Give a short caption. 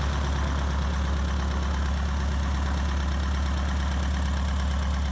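Van's RV-6A's four-cylinder horizontally opposed aircraft piston engine running steadily on the ground with the propeller turning, a deep even throb, on its first engine runs.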